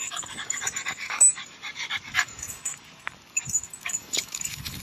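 Small dogs panting fast in quick, rapid breaths, worked up by a game of fetch.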